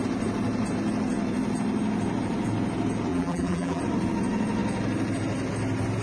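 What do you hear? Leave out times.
Soybean seed-coat peeling machine running steadily with soaked soybeans passing through it, a constant motor noise with a low hum.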